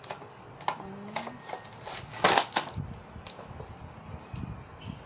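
Scissors snipping and clear plastic doll packaging crackling as it is cut and pulled open: a series of sharp clicks, with a louder crackle about two and a half seconds in.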